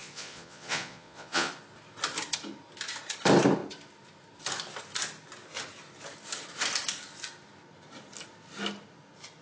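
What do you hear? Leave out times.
Unpacking noises: cardboard box parts and protective plastic film and tape being handled and peeled off a new 3D printer's glass panels, giving irregular rustling, crinkling and scraping.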